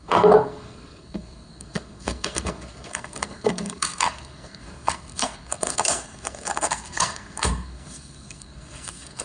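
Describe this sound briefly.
Irregular clicks, knocks and scrapes of a dirt-caked compression driver's metal housing and magnet assembly being handled and taken apart on a wooden table, with a few louder knocks.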